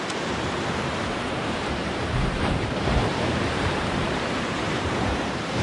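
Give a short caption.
Sea surf washing and breaking against the rocks.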